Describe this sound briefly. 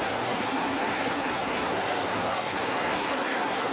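A field of dirt late model race cars' V8 engines running at racing speed around the track, several engines blending into one loud, steady drone.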